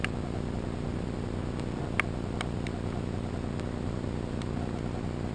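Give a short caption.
Underwater ambience on a shallow oyster bed: a steady low rush of water noise with a few scattered sharp clicks, about seven in all.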